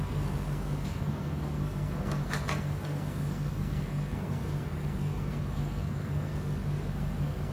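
Steady low machine hum, as of a fan or air conditioner running, with a couple of faint clicks, one just after the start and one about two and a half seconds in.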